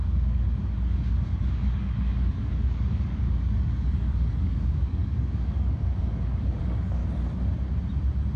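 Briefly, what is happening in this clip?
Freight train rolling past at a distance, a steady low rumble.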